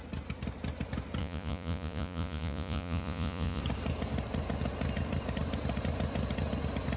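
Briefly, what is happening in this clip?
Machine running steadily with a fast, even chugging rhythm like a small engine.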